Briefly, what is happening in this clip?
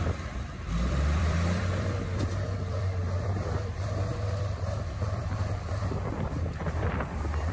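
Diesel engines of two crawler bulldozers, one a Komatsu D58E, labouring under load as they push soil. The low engine drone rises and falls with the load.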